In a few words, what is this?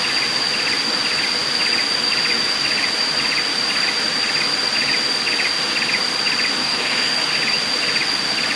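insects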